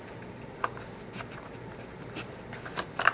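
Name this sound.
puzzle toy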